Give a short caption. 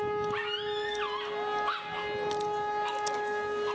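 E57 electromechanical siren winding up.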